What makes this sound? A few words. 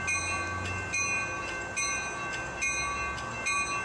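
passenger train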